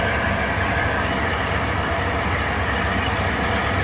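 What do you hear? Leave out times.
Diesel locomotives of a CN freight train heard at a distance as they approach.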